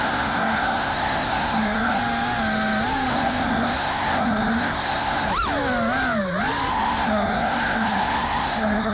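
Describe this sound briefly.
Brushless motors and ducted propellers of a GEPRC Cinelog35 Performance 3.5-inch FPV cinewhoop drone, heard on board.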